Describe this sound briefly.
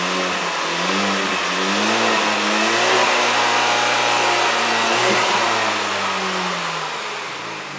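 Honda Civic Type R's 2.0-litre turbocharged four-cylinder idling through its quad exhaust.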